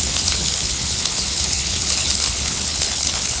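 Shredded hash browns frying in beef tallow on a flat-top griddle: a faint, steady sizzle with a few light crackles.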